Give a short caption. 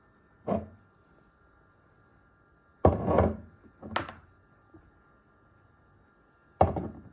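Glass jars being handled and set down on a stone countertop: about seven short thunks and knocks, loosely grouped in pairs, with quiet between them.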